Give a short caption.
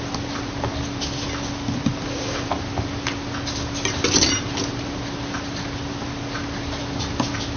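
Small metal clicks and scrapes of fine tweezers working the meter coupling cord into the grooves of a Kodak Retina IIS's light-meter drum.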